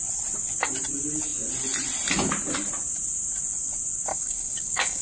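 Steady high chirring of crickets, with two sharp knocks, one about a second in and a louder one near the end, from a wooden rolling pin on a steel plate while dough is rolled out.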